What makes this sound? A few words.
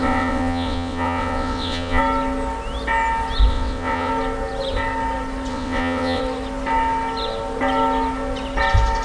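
church bell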